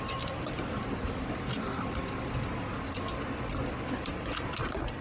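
Light, irregular clicks and taps of small parts being handled: a small M3 screw being worked into place through a plastic mudguard on a bike's suspension fork.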